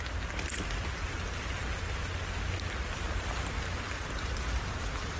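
Steady outdoor background hiss over a low rumble, with a few faint sharp ticks, the clearest about three-quarters of a second in.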